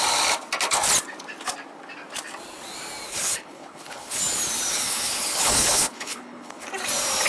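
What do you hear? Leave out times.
Cordless drill with a 5/16-inch bit drilling mounting holes through a tractor's sheet-metal firewall. It runs in bursts.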